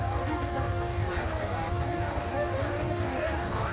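Crowd of people talking over a steady low rumble, with a steady mid-pitched tone held through most of it that stops shortly before the end.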